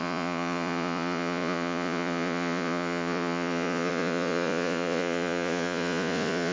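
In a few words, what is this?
lawn mower engine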